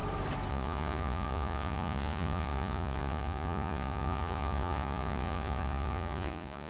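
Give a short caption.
Boat's outboard motor running steadily.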